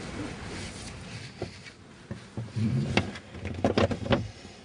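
A large paper map being pulled out and unfolded, the paper rustling with a handful of sharp crackles in the second half.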